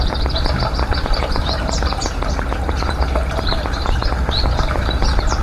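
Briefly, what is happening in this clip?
Water trickling and splashing from bamboo fountain spouts into a bowl and onto rocks.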